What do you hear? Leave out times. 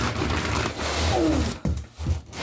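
Plastic wrapping on a rolled, compressed mattress crinkling and rustling as it is pushed and rolled by hand.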